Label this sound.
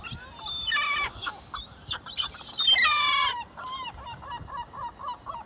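gull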